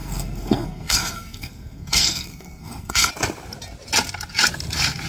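A pickaxe striking hard, stony dry ground, with stones clinking as they break loose. The blows come about once a second, then quicker near the end.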